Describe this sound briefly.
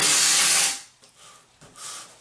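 Packing tape pulled off the roll of a handheld tape-gun dispenser.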